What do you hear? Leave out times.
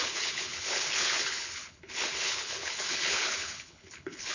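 Folded paper slips rustling as hands stir and dig through them in a plastic bowl, in several swells with brief pauses between.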